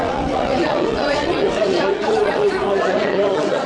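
Several people talking at once, overlapping chatter and greetings with no single voice standing out.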